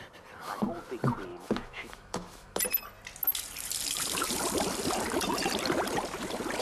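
A few clicks and short mumbled sounds, then a tap turned on about two and a half seconds in and water running steadily from it into a sink.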